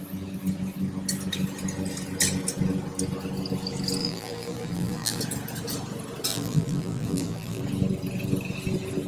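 Fingers rubbing sidewalk chalk into rough asphalt, making faint gritty scratches, over a steady low mechanical hum.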